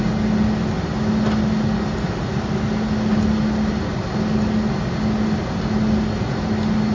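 Steady in-flight cockpit noise of a Gulfstream G550 business jet: an even rush of airflow and engine noise, with a low hum that breaks off briefly about every second.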